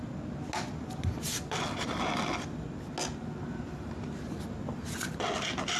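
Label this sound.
scraping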